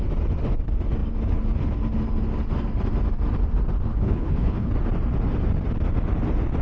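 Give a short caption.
A powerboat running flat out on its outboard engines: a loud, steady rush of engine noise mixed with wind and water, under a faint constant hum.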